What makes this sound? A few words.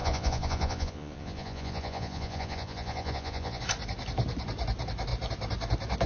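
colored pencil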